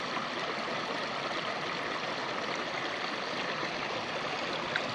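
River water flowing steadily past the bank, a continuous even rushing.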